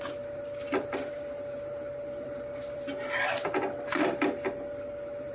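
Metal spatula tapping and scraping on an iron tawa as a paratha is lifted and turned, with a few light clicks early and louder clatter about three and a half to four and a half seconds in. A steady high hum runs underneath.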